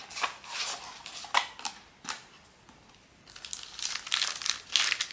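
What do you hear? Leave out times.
Plastic wrapping of a blind-box figure crinkling and crackling as it is handled and unwrapped, in several long bouts.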